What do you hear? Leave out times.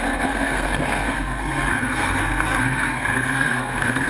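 Demolition derby car's engine running loud through open exhaust stacks that stick up through the hood, its revs rising and falling over and over.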